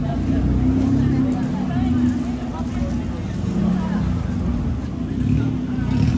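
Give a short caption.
Busy street ambience: a steady low machine hum, like a running engine, under the scattered chatter of passers-by.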